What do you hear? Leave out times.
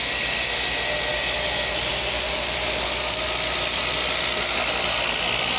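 Cessna 208B Grand Caravan EX's Pratt & Whitney PT6A-140 turboprop running at taxi power: a steady hissing whine with a thin high tone over a low hum.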